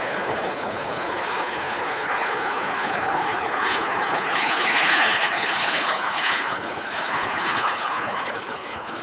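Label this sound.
model jet engine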